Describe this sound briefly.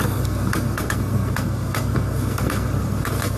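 Small metallic clicks and taps of a stainless pipe tool being turned by hand on a Leica M3's top plate to unscrew a part, irregular throughout.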